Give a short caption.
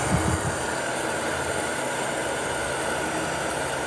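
Electric heat gun running steadily, its fan blowing hot air to shrink marine heat-shrink tubing over wire crimps.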